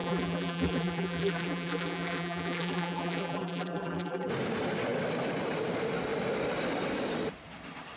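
Pt47 steam locomotive and its passenger carriages passing close by, with the loud, steady rumble and clatter of wheels on the rails. About three-quarters of the way in the sound drops suddenly to the quieter running of the train moving away.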